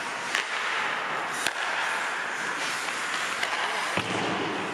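Ice hockey play in a rink: several sharp cracks of sticks and puck striking, over a steady hiss of skates scraping the ice.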